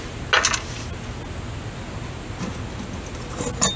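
Two sharp small clicks, one about half a second in and one near the end, with quiet between: a screwdriver and the metal tailpiece hardware clicking as the tailpiece screws are backed out of the end of an archtop guitar.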